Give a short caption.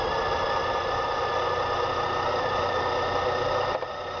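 Motorcycle engine running under way, its pitch climbing.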